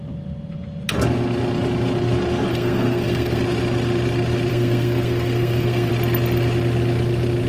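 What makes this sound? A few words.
drill press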